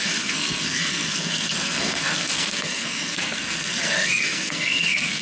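Chopped onion, tomato and peas sizzling steadily in oil in a small frying pan on a portable gas stove, with a few light clicks of the spatula against the pan.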